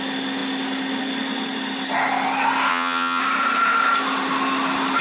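CNC metal spinning machine running, its spindle turning a metal lampshade blank with a steady hum. About two seconds in, a louder hiss with a faint whine slowly rising in pitch joins, as the forming roller works the spinning metal, with a brief louder burst near the end.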